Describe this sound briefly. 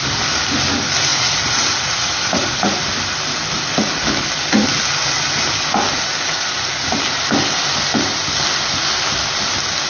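Minced pork and baby corn sizzling steadily in a hot pan while a wooden spatula stirs and scrapes through them, with now and then a sharp knock of the spatula against the pan.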